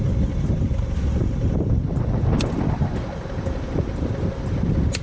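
Wind buffeting the microphone with a steady low rumble. A sharp click comes about two and a half seconds in and another near the end, as a plastic pry tool works at the clips of a BMW 1 Series side mirror cap.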